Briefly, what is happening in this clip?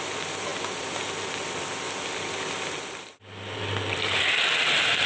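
Sliced onions and spices sizzling as they fry in hot oil in a pan: a steady frying sizzle broken by several short gaps.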